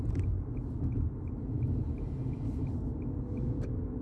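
Steady low road and engine rumble inside a moving car's cabin, with a faint high ticking about three times a second.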